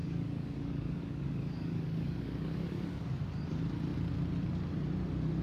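Low, steady rumble of an Airbus A320neo's CFM LEAP-1A turbofan engines as the jet flies away after passing overhead, growing slightly louder. A few faint high chirps sound over it.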